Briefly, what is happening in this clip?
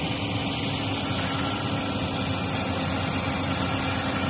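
Diesel engines and hydraulics of L&T-Komatsu crawler excavators running steadily as they work roller compactor attachments over an embankment slope.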